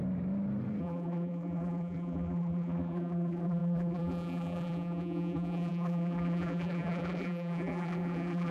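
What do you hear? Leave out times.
Loud Toyota KE70 Corolla four-cylinder engine revving hard, its pitch rising and falling over and over as the car is thrown around a cone.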